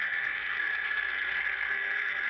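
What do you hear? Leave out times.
Sportsman race car's engine running as the car rolls slowly, heard from inside the cockpit.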